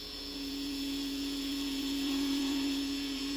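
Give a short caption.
Carbide chisel cutting a spinning beech blank on a wood lathe.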